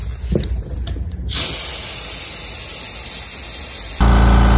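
Kobalt Quiet Tech 4.3-gallon air compressor on its test run after its check valve was cleaned. A loud steady hiss of air starts about one and a half seconds in, and about four seconds in a steady motor hum takes over with a lighter hiss above it.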